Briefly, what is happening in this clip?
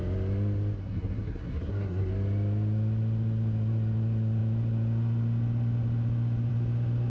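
Yamaha R6 inline-four sport-bike engine under way, heard from on board.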